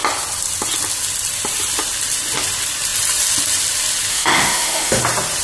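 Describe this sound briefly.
Chopped pineapple and sugar sizzling steadily in a hot nonstick pot.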